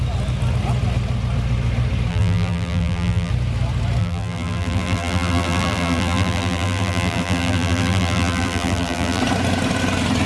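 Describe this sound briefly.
Old hot rod and custom car engines running low and steady as the cars roll slowly past.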